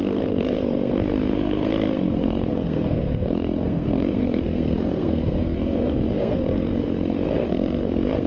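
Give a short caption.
Dirt bike engine running on the throttle while riding a dirt trail, its pitch rising and falling with throttle and shifts, with clatter from the rough ground.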